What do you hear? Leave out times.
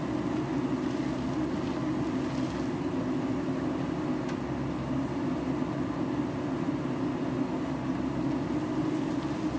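JCB backhoe loader's diesel engine running steadily under hydraulic load as the backhoe arm digs into landslide dirt and rock.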